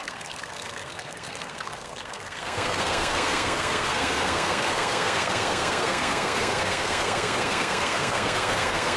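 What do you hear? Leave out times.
Waterfall: a steady, even rush of falling water.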